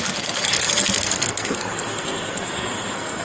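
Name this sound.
sewing machine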